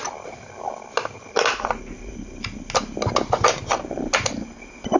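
Light wooden clicks and knocks, scattered unevenly, as a wooden toy garage is handled and its sliding door is pushed open.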